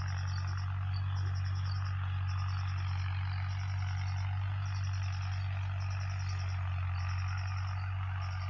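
An insect chirping in short trills of rapid high pulses, about one trill a second, over a steady low hum and a background hiss.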